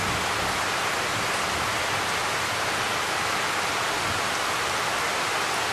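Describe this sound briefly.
Steady heavy rain hissing down in a tropical thunderstorm.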